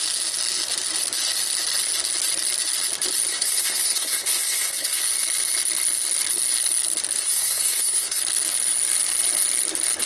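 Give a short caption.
Stick (arc) welder laying a weld on steel angle iron.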